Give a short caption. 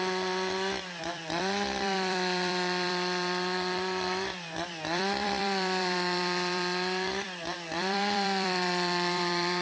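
Husqvarna 281 XP two-stroke chainsaw running at full throttle, ripping lengthwise along a log to cut planks.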